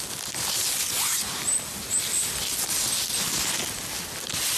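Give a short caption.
Gloved hand picking small mushrooms out of wet moss: faint rustling and tearing of moss and pine needles.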